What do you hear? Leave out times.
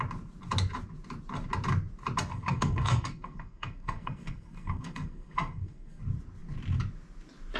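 Small screws being handled and screwed back in at the control box: irregular light clicks and taps of small metal parts.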